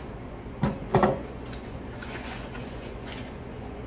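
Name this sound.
butter wrapper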